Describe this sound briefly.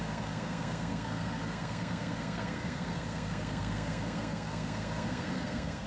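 JCB backhoe loader's diesel engine running as it works the backhoe arm.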